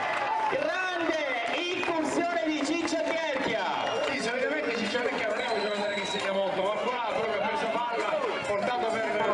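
Crowd of spectators shouting and cheering, many voices overlapping in a loud, continuous din: the cheer for a goal being celebrated.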